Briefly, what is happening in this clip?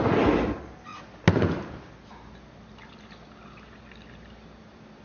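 Liquid poured in two short pours.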